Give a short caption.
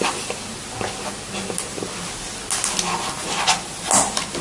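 Hands handling a coated-cardboard phone box and tray: a few faint clicks and taps.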